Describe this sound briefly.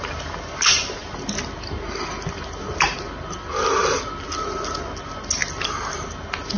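Close-up mouth sounds of a person eating pounded yam fufu and peanut butter soup by hand.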